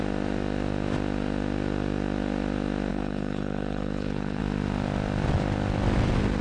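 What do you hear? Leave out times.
Onboard audio of a 5-inch FPV racing quadcopter in flight.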